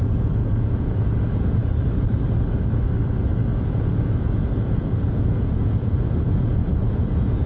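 Steady rush of wind on the microphone of a 150 cc motorcycle at highway speed, about 100 km/h, with the motorcycle running underneath.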